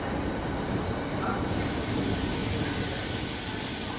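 Southeastern Class 395 electric multiple unit running into the platform and past at close range, a steady rumble of wheels and running gear. A steady high hiss comes in suddenly a little under two seconds in.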